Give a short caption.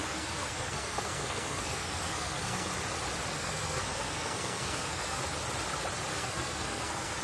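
Shallow stream water spilling over low stone ledges and running across a pebble bed: a steady, even rush of flowing water.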